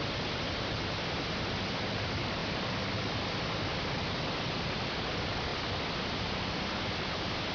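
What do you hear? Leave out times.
Nitro-burning supercharged Top Fuel Hemi engine running during a pit warm-up, so loud that the microphone is overloaded: a steady, harsh static-like din with no distinct engine note.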